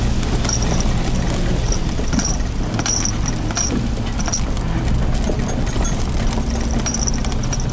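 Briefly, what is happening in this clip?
Suzuki Jimny Sierra driving slowly on a gravel forest road: its engine runs with shifting pitch while the tyres crackle over loose stones and dirt. A high chirping repeats in short groups throughout.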